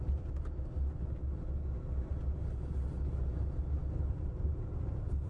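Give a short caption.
Semi-truck cruising at a steady speed, heard from inside the cab: a constant low rumble of engine and road noise.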